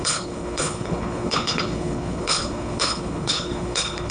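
Hand hammer striking a hot steel bar on an anvil, drawing it down to square: about a dozen ringing blows at an uneven pace, with a quick run of lighter strikes near the end.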